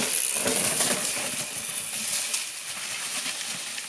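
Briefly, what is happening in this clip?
Pivot Trail 429 mountain bike riding past close by, knobby tyres rolling and crunching over dry leaves.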